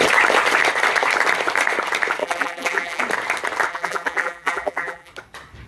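Audience applauding: many hands clapping, loudest at the start, then tapering off over about five seconds into a few scattered claps.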